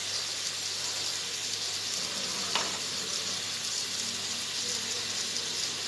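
Beef sausages, sliced peppers and onions sizzling steadily in a frying pan on the stove; the pricked sausages are releasing their fat and juices. One light tap is heard about two and a half seconds in.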